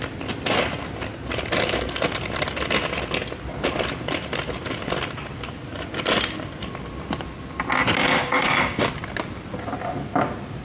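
Thin clear plastic bag crinkling and rustling as it is handled and opened, in scattered bursts with a few short clicks. The loudest stretch of crinkling comes about seven and a half seconds in.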